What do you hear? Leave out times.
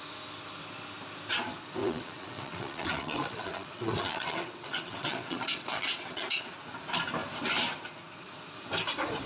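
Large diesel engine of a tracked excavator running steadily.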